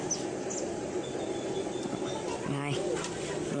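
A steady low background hum with a few short, high bird chirps in the first second. A brief voice sound comes just before the end.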